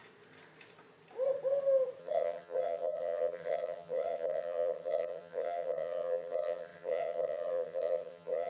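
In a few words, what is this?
dove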